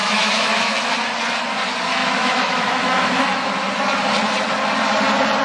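A pack of Aussie Racers race cars, which run motorcycle engines, driving past together. Many high-revving engines overlap in a continuous loud drone, their pitches shifting up and down as the cars accelerate and change gear.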